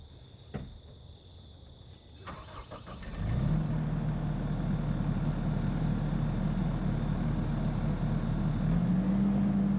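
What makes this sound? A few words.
diesel engine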